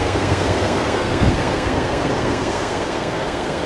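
Pacific surf washing against a rocky shore, a steady noise with no distinct breaks, with some wind on the microphone.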